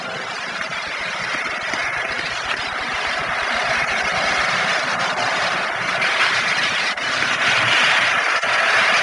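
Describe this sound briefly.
Volkswagen Beetle's air-cooled engine and road noise growing steadily louder as the car drives up.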